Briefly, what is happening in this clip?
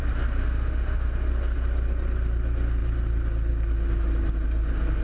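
V-twin engine of a 2013 Harley-Davidson Road King Classic running steadily under way, heard close up from a handlebar-mounted camera.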